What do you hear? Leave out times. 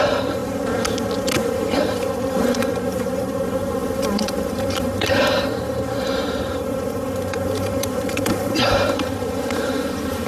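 A mass of honeybees from a package buzzing in a steady hum as they are installed into a hive box. Several sharp knocks and taps come through as the plastic package cage is handled and shaken over the box.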